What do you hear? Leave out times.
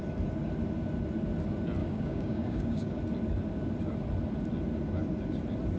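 Cabin noise of a Boeing 737-800 taxiing after landing: its CFM56 engines running at idle with a steady low rumble and a faint steady whine.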